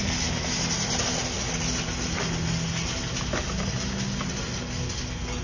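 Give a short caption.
Steady low hum of store background noise, with a few faint clicks of a blister-packed toy car card being handled on the shelf.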